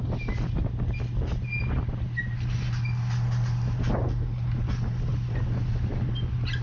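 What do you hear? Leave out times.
Fire engine's diesel engine running steadily with a constant low drone, with scattered clicks and knocks over it.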